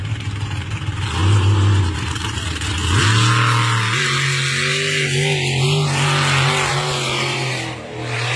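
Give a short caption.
Jet sprint boat's engine running hard at racing speed, its pitch repeatedly rising and dipping as it revs through the turns of the channel course.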